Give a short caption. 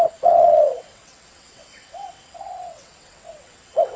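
Spotted dove (tekukur) cooing.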